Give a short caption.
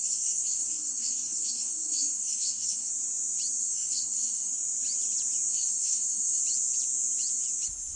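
Insects keeping up a steady high-pitched drone in the bush.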